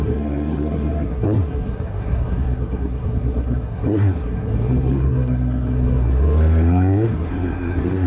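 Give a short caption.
Suzuki GSR750's inline-four engine through a Fuel stainless micro-mini aftermarket exhaust with its dB-killer fitted, pulling away at low speed in short bursts: the revs rise and drop back several times.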